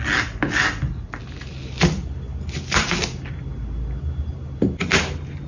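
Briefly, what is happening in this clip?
Kitchen knife slicing an onion on a plastic cutting board: a run of light clicks and taps.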